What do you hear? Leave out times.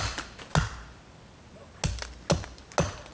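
Hatchet hewing an upright log on a chopping stump.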